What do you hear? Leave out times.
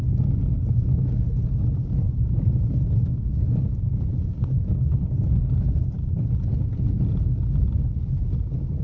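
Car driving slowly over a rough dirt track, heard from inside the cabin: a steady low rumble of engine and tyres.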